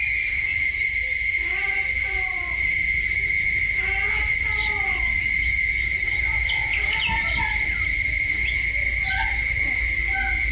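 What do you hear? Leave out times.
A steady, high, unbroken insect drone of crickets or cicadas.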